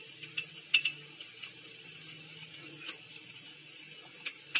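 A steel spoon clinking against a small glass bowl as salt is scooped out: several short, sharp clinks spread out over a few seconds, over a faint steady low hum.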